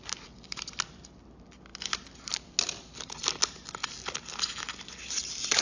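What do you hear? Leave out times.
A crinkly plastic wrapper being torn open and crumpled in nitrile-gloved hands.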